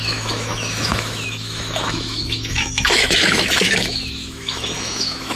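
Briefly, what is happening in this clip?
Night-time forest animal calls.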